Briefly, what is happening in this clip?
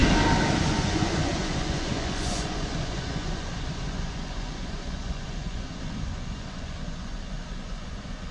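Rail head treatment train hauled by Class 66 diesel locomotives passing close beneath.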